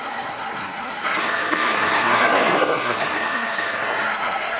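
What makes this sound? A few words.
bulldozer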